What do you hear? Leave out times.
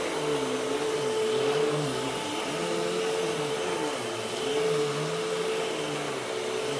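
Hoover upright vacuum cleaner running on a rug with a steady whine, pushed back and forth.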